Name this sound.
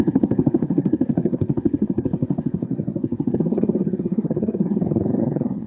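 motorcycle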